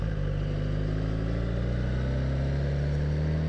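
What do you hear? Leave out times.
Suzuki GSX-R1000 K7's inline-four engine running under way, heard from the bike.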